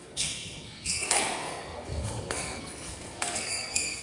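Squash rally: the ball smacking off racquets and the court walls, with high shoe squeaks on the wooden floor as the players move, several sharp hits a second or so apart.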